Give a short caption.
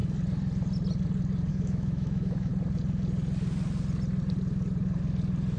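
A boat's motor running steadily with a constant low hum.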